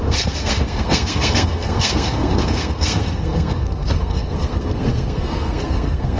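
Roller coaster car running along its steel track: a steady low rumble of the wheels on the rails, with rapid clattering clicks that are densest in the first three seconds.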